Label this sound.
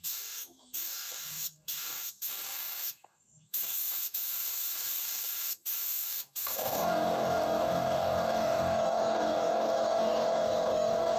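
spray gun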